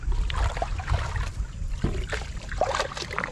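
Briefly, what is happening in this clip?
Water splashing and sloshing in irregular little bursts as koi and goldfish thrash about in a shallow plastic tub, over a low rumble.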